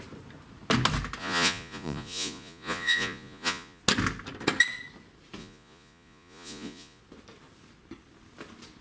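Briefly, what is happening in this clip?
A back door with a lever handle being shut and latched.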